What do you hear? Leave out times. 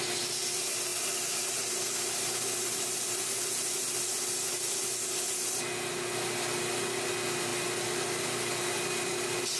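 Belt grinder running steadily while a knife's wooden handle scales and pins are ground flush to the tang.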